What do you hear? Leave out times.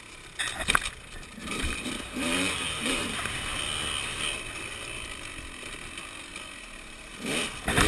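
Enduro dirt bike engine running and revving up and down over rough ground, the pitch rising and falling as the throttle is worked.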